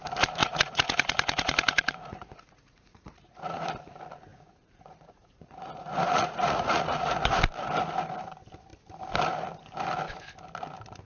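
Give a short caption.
Paintball markers firing in rapid strings of shots.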